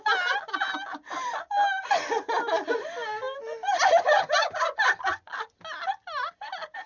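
A group of girls laughing together, several voices overlapping in rapid giggling bursts. The laughter thins to a few short, high giggles and stops just before the end.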